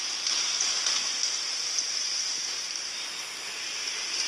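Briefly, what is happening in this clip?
Cat eating dry kibble from a bowl.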